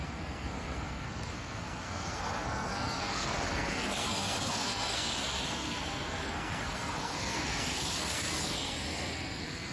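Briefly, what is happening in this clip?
Street traffic noise: two vehicles swish past on the wet road.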